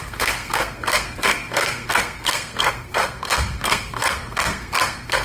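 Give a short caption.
Tall wooden pepper mill grinding peppercorns.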